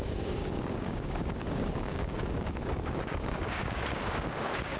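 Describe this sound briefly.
Go-kart engine running at race pace, heard from an onboard camera, with heavy wind noise on the microphone.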